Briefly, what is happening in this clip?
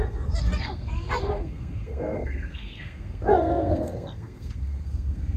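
A cat meowing several times in short calls.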